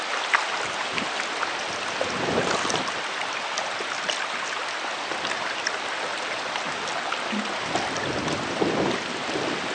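Choppy open water splashing and lapping, recorded from a boat, with wind on the microphone; the noise swells briefly about two and a half seconds in and again near the end.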